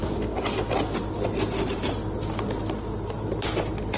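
Scissors and hands working at the packing tape of a cardboard box: scattered light clicks and rustles, with a brief louder rasp near the end. A running dishwasher hums steadily underneath.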